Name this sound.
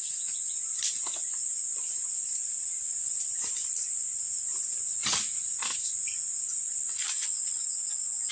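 pruning chisel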